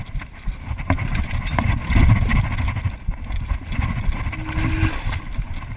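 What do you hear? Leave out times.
Mountain bike riding fast down a forest dirt trail: a steady rush of tyre noise and wind on the microphone, with the bike rattling and knocking over bumps.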